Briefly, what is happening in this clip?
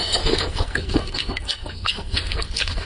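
Close-miked eating sounds.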